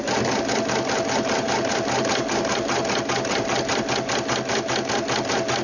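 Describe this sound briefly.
Brother NV2600 computerized embroidery machine stitching at speed: a fast, even needle rattle over its motor hum.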